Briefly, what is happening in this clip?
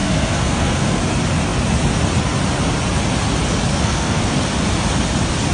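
Floodwater pouring over a weir, a loud steady rush of churning water that holds even throughout.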